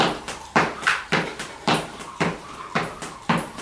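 Single-leg rope skipping: the jump rope slapping the gym mat floor and the shoe landing, in an even rhythm of about two strikes a second.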